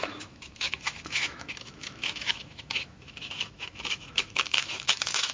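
Sandpaper rustling and scraping as it is rolled tightly by hand around a small wooden sanding drum, a quick irregular run of scratchy crackles.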